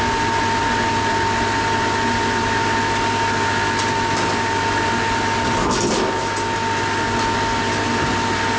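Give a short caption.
Refrigerant recovery machine running steadily, a constant motor drone with a steady whine on top, as it pulls refrigerant out of the chiller into a recovery tank.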